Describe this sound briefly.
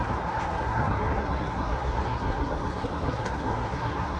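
Vintage John Deere tractor engine running steadily with a rapid low beat as it tows a wagon, heard from the wagon behind, with the wagon's running rattle mixed in.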